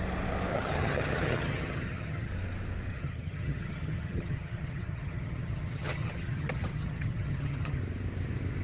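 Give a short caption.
Steady low rumble of vehicle engines around a parking lot.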